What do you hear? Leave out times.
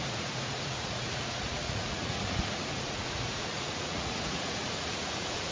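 Heavy rain falling steadily, a continuous even hiss.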